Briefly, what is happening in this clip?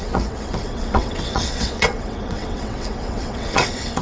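Wooden rolling pin (belan) rolling out roti dough on a rolling board (chakla), giving irregular light knocks and clicks.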